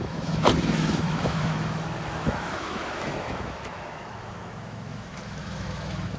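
A vehicle engine running steadily, swelling and fading, with a sharp click about half a second in and a lighter click about two seconds in.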